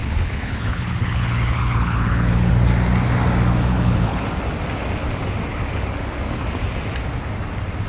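A vehicle passing on a wet road: engine hum and tyre hiss swell for about three seconds, then fade. Steady rain and wind noise continue underneath.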